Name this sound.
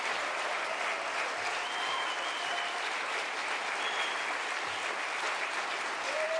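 applause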